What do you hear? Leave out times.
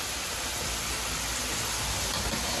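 Potato chips deep-frying in hot oil: a steady sizzle that grows gradually louder.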